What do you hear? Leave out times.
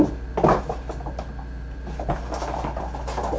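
Kittens moving about on a wooden floor.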